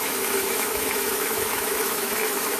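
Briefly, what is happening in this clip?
Water splashing and pouring over a soapy dog during its bath.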